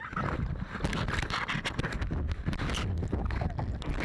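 Handling noise from an action camera being gripped and moved by hand: a steady rumble of fingers rubbing over the microphone, broken by many small knocks on the housing.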